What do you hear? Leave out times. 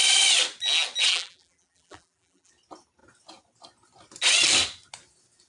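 Cordless drill driving screws into a ceiling fan mounting bracket.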